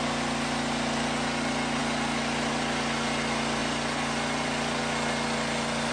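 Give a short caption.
Wood-Mizer LX portable band sawmill running steadily, its engine under even load as the band blade cuts along a pine log.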